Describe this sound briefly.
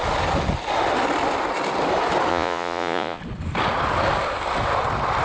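Skis scraping and carving over packed snow.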